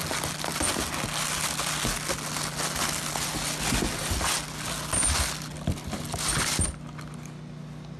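Plastic air-cushion packing rustling and crinkling as a hand rummages through a cardboard shipping box, with several sharp clinks and knocks, about half a second in and three times between four and a half and six and a half seconds in. It goes quieter for the last second and a half.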